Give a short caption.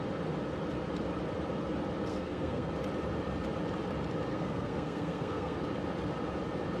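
Steady car road noise heard inside the cabin: engine and tyres on a snow-covered road at low speed.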